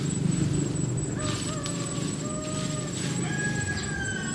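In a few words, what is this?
rooster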